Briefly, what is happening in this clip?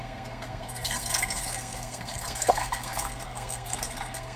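Metal clinks and taps of a stainless camping pot, its lid and a spoon and bowl being handled on a wooden table, over a steady low hum.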